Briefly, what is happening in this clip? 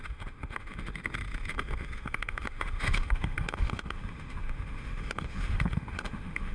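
Mountain bike descending fast over a rocky dirt trail: tyres crunching over loose stones and the bike rattling with frequent sharp knocks, under wind rush on the camera microphone.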